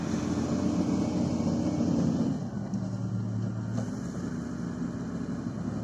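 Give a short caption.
Heavy diesel engine running steadily at a low, idle-like speed.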